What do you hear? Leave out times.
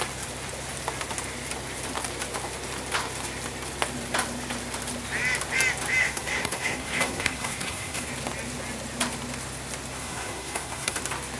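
Waterfowl calling in three runs of quick repeated notes.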